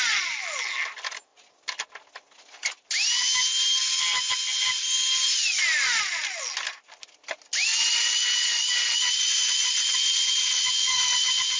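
Angle grinder sharpening a steel mower blade clamped in a vise: the motor runs with a steady high whine over a grinding hiss. It is switched off twice, its whine falling in pitch as it winds down, and after a short quiet pause with a few clicks it starts up again, about three and seven and a half seconds in.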